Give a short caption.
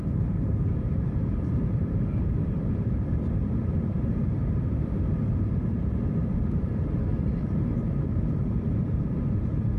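Airbus A320 cabin noise during the climb after takeoff, heard from inside the cabin: the jet engines and airflow make a steady, loud low rumble, with a few faint steady whining tones above it.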